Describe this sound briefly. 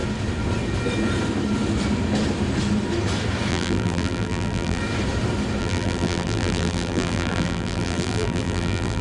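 Loaded or empty coal cars of a long freight train rolling steadily past at close range: a continuous rumble of steel wheels on rail with clickety-clack from the rail joints. A thin, steady, high squeal from the wheels runs over it.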